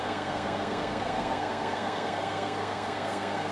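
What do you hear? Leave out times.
Soldering fume extractor fan running steadily: an even whirring hum with a clear tone in it. A few faint clicks over it.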